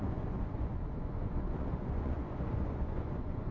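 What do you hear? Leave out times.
Motorcycle cruising at road speed in strong wind: a loud, steady rush of wind buffeting the microphone, with a faint engine tone underneath that shifts in pitch a few times.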